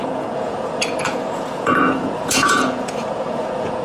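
Forged steel cupping tool clinking against the steel anvil as it is set into the hardy hole: two light taps about a second in, then two louder clanks with a brief ring about a second later.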